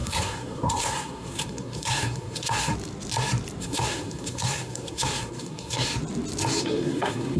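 Chef's knife chopping fresh flat-leaf parsley on an end-grain wooden cutting board: a steady run of short strokes of the blade on the wood, a little under two a second.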